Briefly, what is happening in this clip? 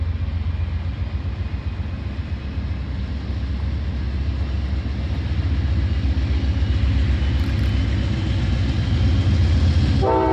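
Amtrak GE P42DC diesel locomotive approaching, its low engine rumble growing steadily louder.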